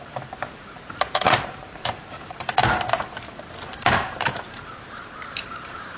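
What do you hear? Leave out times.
Hard plastic parts of a Buzz Lightyear action figure clicking and tapping as they are handled and fitted together, a few sharp clicks at a time with short pauses between.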